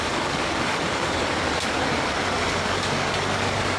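Heavy rain falling steadily on a tent, with one sharp click about two seconds in.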